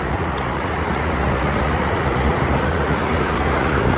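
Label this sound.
vehicle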